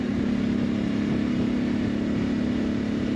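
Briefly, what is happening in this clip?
Touring motorcycle engine running steadily at motorway cruising speed, heard from the rider's seat over wind and road noise.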